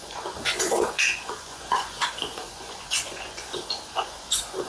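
A person chewing food: faint, irregular wet mouth clicks and smacks.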